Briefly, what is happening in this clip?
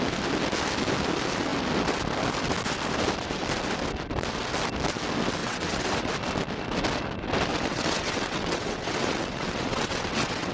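Strong gusty wind buffeting the microphone, a constant rushing roar that swells and dips.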